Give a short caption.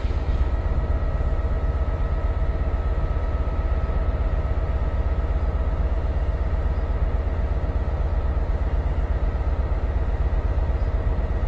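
Class 66 diesel-electric locomotive's two-stroke V12 engine running with a deep, steady rumble.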